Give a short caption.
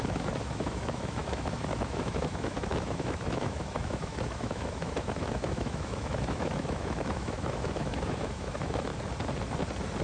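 KTM motorcycle engine pulling hard.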